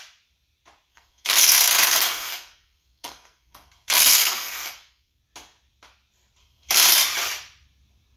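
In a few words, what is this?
power drill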